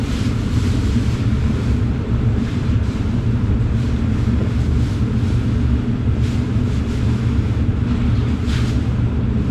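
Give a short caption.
Hot-water carpet extraction machine running steadily with a low, even droning hum, its suction pulling through a clear plastic hand tool worked over the carpet.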